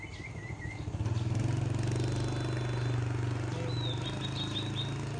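A passing motor vehicle's engine runs steadily for several seconds, building up a little over a second in and fading near the end. Birds call over it: a wavering trill at the start, a quick series of short high notes in the middle, and a rising call near the end.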